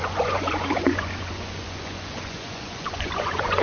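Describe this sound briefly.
Wooden canoe paddle stroking through calm lake water.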